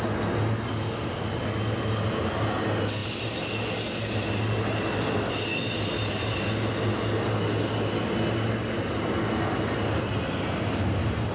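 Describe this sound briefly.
Double-stack intermodal train's well cars rolling steadily past, with a continuous rumble of steel wheels on rail.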